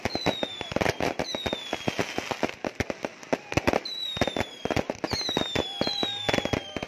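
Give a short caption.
Fireworks going off: a rapid, unbroken crackle of pops and bangs, with short falling whistles again and again.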